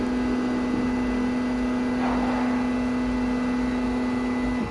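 Stepper motors of a 3D printer converted to a pick-and-place machine, whining on one steady tone as the head travels slowly to the camera position. The tone stops abruptly about four seconds in, and near the end a short whine starts to rise in pitch as another move ramps up.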